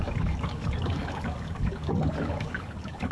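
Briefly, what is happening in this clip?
Kayak paddle strokes in river water: the blades dipping in and water trickling and dripping off them in an irregular patter, with a few low rumbles.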